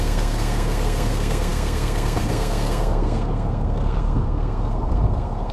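Steady drone of a fishing boat's engine with wind and sea noise, and a short rising swoop near the end.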